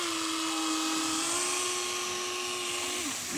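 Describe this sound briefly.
Huina RC excavator's electric motors whining as the boom, arm and bucket dig and swing, the pitch rising, holding and dropping in short arcs with each stop and start of a movement.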